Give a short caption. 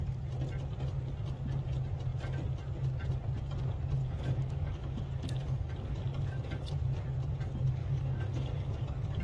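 Wood fire crackling in a small open steel firebox, with scattered sharp pops and ticks over a steady low hum.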